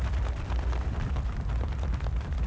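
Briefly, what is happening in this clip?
Wind buffeting the microphone of a camera on a selfie stick during a descent under a parachute canopy: a loud, steady low rumble.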